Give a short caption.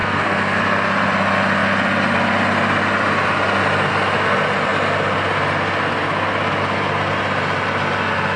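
John Deere 2955 tractor's six-cylinder diesel engine running steadily at idle.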